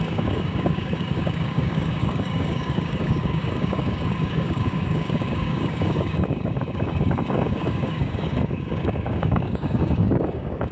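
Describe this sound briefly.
Motorcycle engine running steadily while the bike is ridden along a road, heard from the rider's seat.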